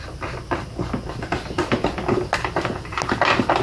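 Plastic blaster housing being handled and fitted together, giving scattered light clicks and taps, with one sharp click about three seconds in.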